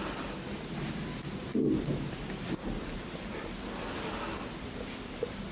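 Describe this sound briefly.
Metal knitting needles clicking faintly and irregularly as a row is purled.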